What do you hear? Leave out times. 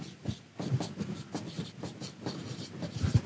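Marker pen writing on a whiteboard: a run of short, irregular strokes.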